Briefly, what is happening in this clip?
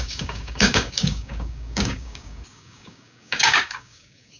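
Large plastic toy building blocks and figures being handled and pressed into place: irregular plastic clicks and clatter, some in quick runs.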